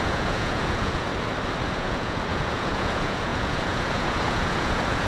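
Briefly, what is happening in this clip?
Wind rushing over the microphone of a wing-mounted camera on a HobbyKing Walrus RC plane in flight, mixed with its electric motor and propeller.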